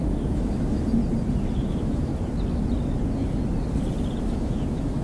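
Steady low wind noise from a blustery wind, with faint high chirps and short trills of small birds singing here and there.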